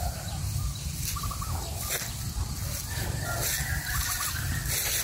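Domestic fowl calling faintly in the distance, twice, each call a short quick run of notes. Underneath are a steady low rumble and a few brief rustles.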